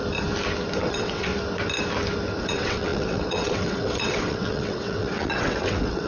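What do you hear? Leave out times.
Hands tossing sliced yellow squash in buttermilk in a glass pie dish: faint, irregular light clinks and taps of squash and fingers against the glass, over a faint steady hum.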